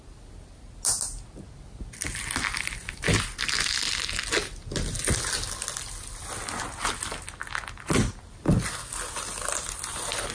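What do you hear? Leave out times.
Hands squishing and pulling glittery slime thick with sequins and beads, making irregular sticky pops, crackles and tearing sounds.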